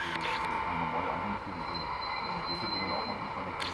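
LGB garden-railway diesel locomotive running on the track with a steady motor whine, under faint background talk.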